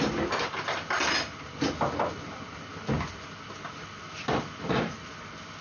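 Kitchen clatter of utensils and containers being handled: a string of short knocks and clinks. The loudest is a ringing clink about a second in, followed by a few lighter knocks.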